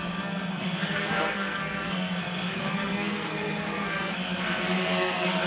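A 450-size quadcopter's four electric motors and propellers buzzing in flight. The pitch wavers up and down as the motors change speed, and the sound grows a little louder near the end.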